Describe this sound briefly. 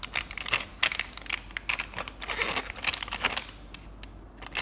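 Clear plastic packaging around a pack of felt-tip markers crinkling and crackling as hands handle and turn it.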